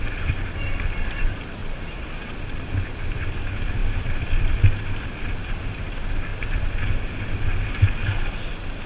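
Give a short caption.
Mountain bike riding fast down a dirt and gravel trail, recorded from the rider's helmet: a steady rush of wind and tyre noise over a low rumble, with irregular knocks and rattles as the bike hits bumps.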